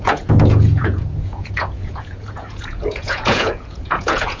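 Choppy sea water slapping and splashing close by in irregular bursts, with a heavy low thump about half a second in.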